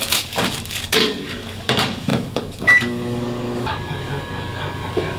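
Microwave oven door opened and handled, with a few clicks and knocks, then a single beep about two and a half seconds in as it is started, after which the oven runs with a steady hum.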